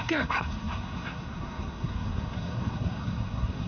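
Wind on a phone microphone, a steady low rumble, with one sharp click about half a second in.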